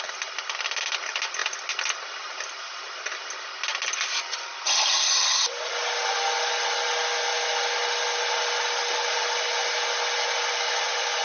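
A spoon stirring sauce in a small ceramic bowl: irregular scrapes and light clicks of metal on ceramic. About five seconds in there is a short, loud hiss, after which a steady mechanical hum with a constant tone runs on.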